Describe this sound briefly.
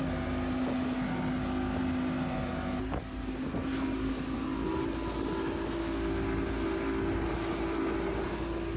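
Motorboat engine running under way, with wind and water rushing.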